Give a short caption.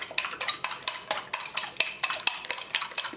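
A fork beating eggs in a small bowl.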